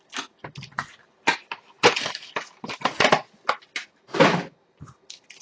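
A trading-card box and its foil pack being handled and opened by hand: a string of short, sharp crackles and crinkles of foil wrapper and card stock, busiest in the middle of the stretch.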